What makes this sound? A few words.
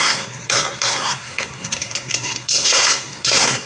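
spoon stirring pot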